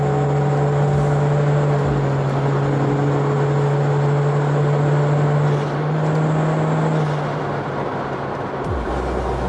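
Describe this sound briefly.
Turbocharged Toyota Avanza's 2NR-VE four-cylinder engine droning under load.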